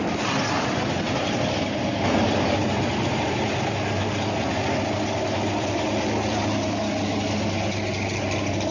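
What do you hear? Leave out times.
Classic car engines running with a steady, loud exhaust rumble as the cars are driven slowly past at low speed.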